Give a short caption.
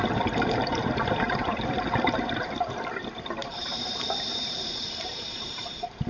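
Scuba diver breathing through a regulator.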